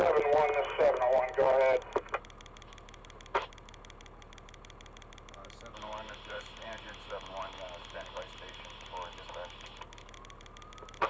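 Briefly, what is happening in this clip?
Two-way radio chatter in short, tinny bursts with clicks between them.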